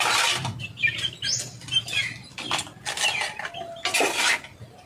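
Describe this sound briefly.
Irregular clattering and sharp knocks.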